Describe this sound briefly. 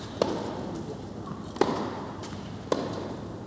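A tennis rally on an indoor hard court.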